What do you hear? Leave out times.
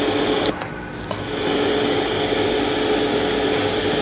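Steady hiss of static with a low steady hum from a homemade RDA5807M FM radio receiver.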